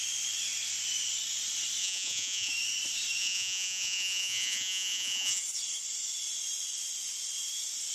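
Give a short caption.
Hot air welding machine blowing hot air while it welds a PVC tarpaulin seam: a steady hiss with a wavering high whine over a low hum.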